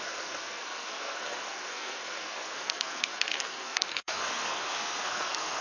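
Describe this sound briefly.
Steady rush of a rocky mountain stream, an even hiss of running water with a few faint clicks.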